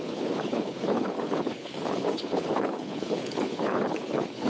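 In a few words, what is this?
wind noise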